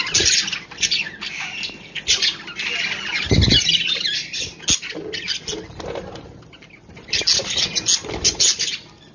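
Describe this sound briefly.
Budgerigars chattering and squawking in short repeated bursts.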